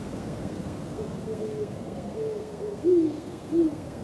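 A series of short, low hooting calls over a steady hiss. The last two, near the end, are louder and fall in pitch.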